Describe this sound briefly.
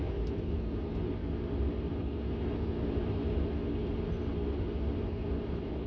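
Scania N230UD OmniCity bus's five-cylinder diesel engine and drivetrain running under way, heard inside the saloon: a steady low drone.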